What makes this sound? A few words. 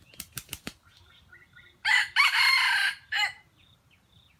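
rooster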